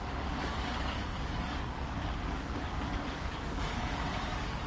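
Steady traffic noise of a city street, with a strong low rumble.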